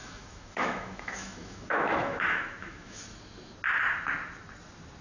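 Billiard cue and balls on a carom table: a cue strike about half a second in, then four sharp clacks of the balls with short ringing tails, two just after one and a half seconds in (the loudest) and two just after three and a half seconds in.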